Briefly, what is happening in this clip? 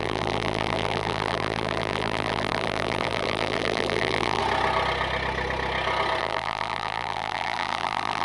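John Deere 2755's turbocharged four-cylinder diesel engine idling steadily, just after starting.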